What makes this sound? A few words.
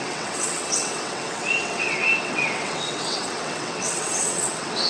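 bird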